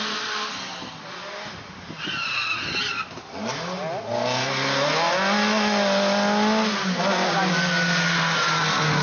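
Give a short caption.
Peugeot 205 race car's engine revving hard, climbing and dropping in pitch over and over as it accelerates and slows between slalom cones.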